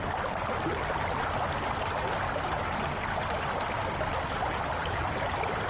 溪底田, 台東縣太麻里鄉 - Beside the river
stream, Beside the river, Bird call
Zoom H2n MS+XY